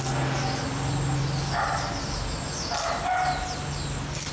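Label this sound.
dog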